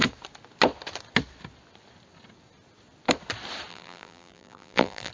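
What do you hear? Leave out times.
A blade chopping into wood: short, sharp strikes at an irregular pace, sometimes two or three in quick succession with brief pauses between.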